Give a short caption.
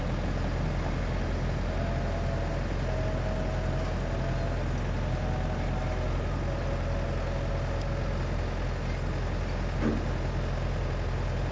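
A heavy vehicle engine runs steadily at a low hum.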